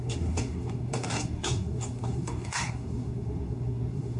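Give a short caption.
Scattered clicks and taps of a plastic Blu-ray case being handled.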